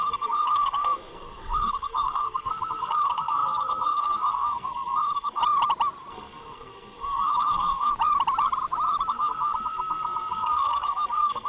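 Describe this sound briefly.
Zebra dove cooing.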